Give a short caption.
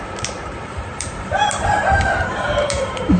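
A baby macaque gnaws a hard candy, making sharp clicks of teeth on candy at irregular intervals, with soft low thumps.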